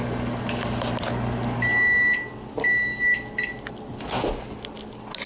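Over-the-range microwave oven running with a steady hum that stops about one and a half seconds in, followed by its high finishing beeps as the cooking cycle ends. A couple of sharp clicks follow near the end as the door is opened.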